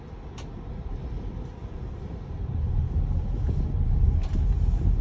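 Maruti Suzuki Grand Vitara driving, its low engine and road rumble heard from inside the cabin, growing louder about halfway through. A short click sounds near the start.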